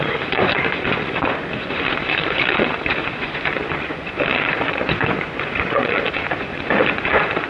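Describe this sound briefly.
Paper ballots being written on, handled and handed in around a table: irregular small rustles and clicks throughout, with no voices.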